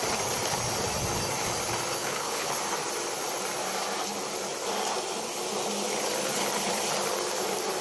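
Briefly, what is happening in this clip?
Plastic toy trucks rolling in a line over wet concrete: a steady rattle and hiss of small plastic wheels on the rough, wet ground.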